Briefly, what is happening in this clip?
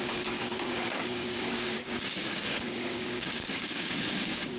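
Stick (arc) welding.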